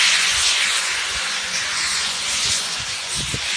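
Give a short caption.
A Bulleid steam locomotive hisses loudly, blowing steam at track level from its open cylinder drain cocks in uneven surges as it moves off slowly.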